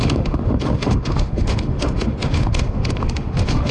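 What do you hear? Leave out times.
Rapid, irregular clicks and knocks from footsteps on pavement and a handheld camera jostling as it is carried while walking, over a low steady rumble.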